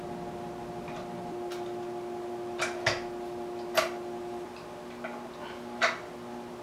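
A few sharp, irregular metallic clicks from hands working the spokes and nipples of a bicycle wheel mounted in a truing stand, over a steady hum of several tones.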